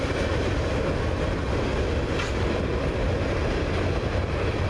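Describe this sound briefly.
CN freight train rolling past, tank cars and covered hoppers going by: a steady noise of steel wheels on rail with some clickety-clack of wheels over rail joints.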